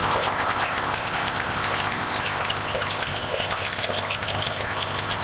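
Steady rush of flowing water, with small birds chirping faintly over it.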